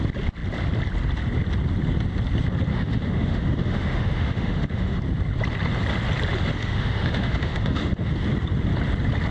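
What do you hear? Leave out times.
Strong wind buffeting the microphone over the steady rush of water along a small sailboat's hull as it sails in a 15–20 mph breeze.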